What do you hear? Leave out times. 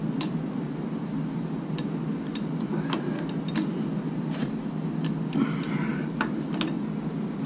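Socket wrench clicking on a crankshaft bolt as it is run down into the harmonic balancer: scattered sharp metal clicks and two short runs of ratchet clicking, over a steady low hum.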